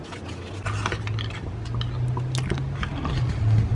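A scored strip of paper being folded and bent by hand, crackling and crinkling in short irregular clicks. A low steady hum comes in about a second in.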